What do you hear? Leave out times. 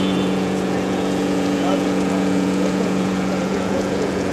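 Fire tender's engine-driven pump running with a steady, even hum, feeding a hose that sprays water on a burnt-out vehicle, with voices in the background.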